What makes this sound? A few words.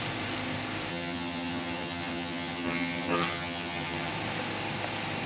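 machinery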